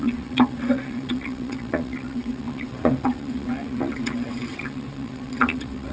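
Small aluminium fishing boat sitting on the water: about a dozen irregular light knocks and taps against the hull over a steady low hum.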